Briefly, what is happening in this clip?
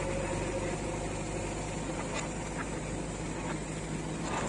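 Diesel engine of a JCB 3DX backhoe loader running steadily while it digs and loads soil.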